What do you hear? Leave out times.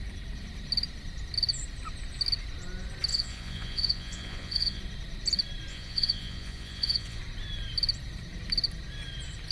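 Evening insect chorus.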